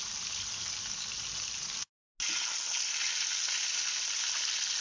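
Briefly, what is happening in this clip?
Small whole river fish shallow-frying in hot oil in an iron kadai: a steady, bright sizzle. A spatula now and then scrapes the pan as the fish are turned.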